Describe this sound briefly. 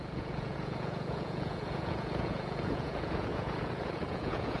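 Steady rushing wind and road noise on a handheld phone's microphone from a motorcycle riding at speed, swelling and buffeting irregularly.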